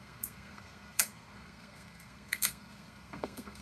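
Scissors snipping into hard plastic cosmetic packaging: a few sharp snips, the loudest just over a second in and a quick pair a little later, with fainter clicks of plastic near the end.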